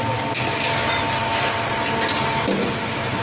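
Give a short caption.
Serving utensils clinking and knocking against a bowl and steel cooking pots.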